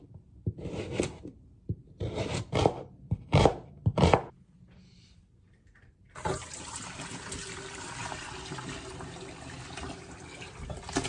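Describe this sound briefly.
A kitchen knife chopping vegetables on a cutting board, in irregular strikes. After a short pause, a steady rush of chicken stock poured from a pot as it is drained into the sink.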